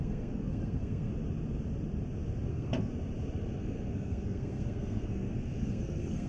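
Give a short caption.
Hitachi ZX350 hydraulic excavator's diesel engine running steadily under load while it loads an articulated dump truck.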